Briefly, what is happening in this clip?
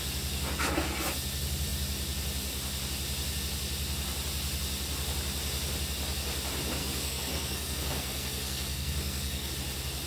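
Abrasive sandblasting equipment running steadily: a constant air hiss over a low machine hum.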